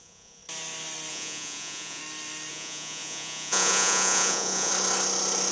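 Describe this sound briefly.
Power tools cutting metal, heard in separate stretches that start and stop abruptly.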